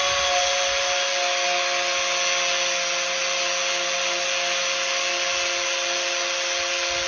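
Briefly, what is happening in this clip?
Angle grinder with a flap disc running steadily under load, grinding the raised '12 valve' lettering off a painted valve cover: a steady motor whine over a harsh grinding hiss.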